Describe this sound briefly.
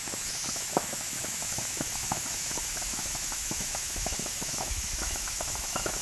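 Crackling of a hillside slash-and-burn (jhum) fire.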